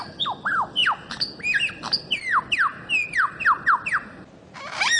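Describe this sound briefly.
Birds-of-paradise calling over and over: runs of quick downward-slurred notes mixed with noisier, rasping call bursts.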